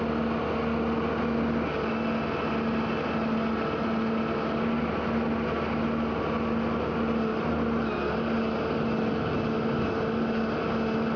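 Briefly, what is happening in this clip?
Engine of a self-propelled sour cherry harvester running steadily at constant speed, heard from the driver's seat, with an even, unchanging hum.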